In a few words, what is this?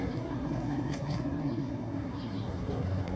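ambient hum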